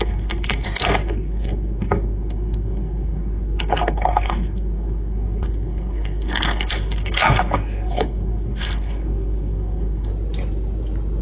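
Oyster shells clicking and scraping against each other and the ceramic plate as the top shells of air-fried oysters are pried off by hand, in a few short scattered clusters, the loudest knock a little before seven and a half seconds in.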